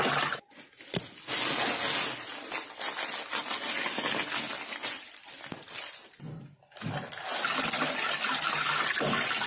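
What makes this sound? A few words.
water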